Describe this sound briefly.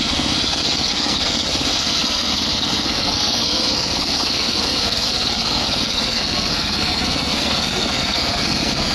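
Engine-driven homemade circular saw bench running steadily, its blade ripping lengthwise through an acacia log.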